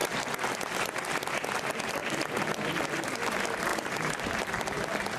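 Crowd of spectators applauding, many hands clapping steadily throughout.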